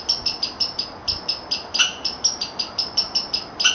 Soundscapes > Nature
Backyard squirrel
A red squirrel makes some noise on top of a fence in a backyard in the Riverdale neighbourhood in Whitehorse, Yukon on a quiet August night. This is a VERY familiar sound to anyone who lives in the area. At one point, it sounds like there are actually TWO squirrels, but only one was visible. Maybe it had magical vocal powers. Recorded on a Zoom H2n in 150-degree stereo mode.
squirrels, outdoor, whitehorse, chatter, red-squirrel, riverdale, field-recording, yukon